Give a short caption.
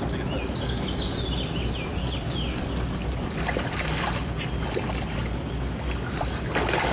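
Steady high-pitched drone of crickets over a low rumble of river current below a dam, with a few short splashes as a hooked carp thrashes at the surface near the bank.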